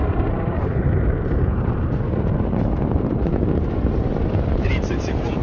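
Soyuz rocket's first- and second-stage engines firing during ascent, a steady, dense rumbling noise heaviest in the low end, heard over the launch broadcast.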